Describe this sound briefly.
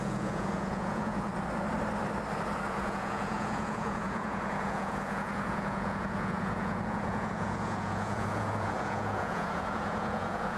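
Norfolk Southern GE diesel-electric freight locomotives running with a steady low engine drone, mixed with road traffic including a school bus and heavy trucks.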